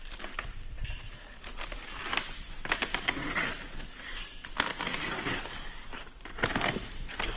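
Cardboard boxes being opened by hand: a blade slitting packing tape, with the cardboard flaps crinkling, scraping and knocking as they are pulled open, in a run of irregular crackles and sharp clicks.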